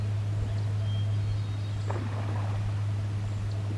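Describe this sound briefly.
A steady low hum runs throughout.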